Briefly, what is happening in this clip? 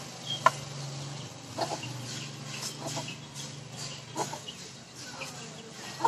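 Hands scooping and dropping loose soil mix into a bonsai pot, with faint crackling and scattered small clicks, over a steady low hum.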